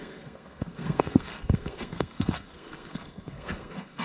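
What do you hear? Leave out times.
Footsteps crunching in snow.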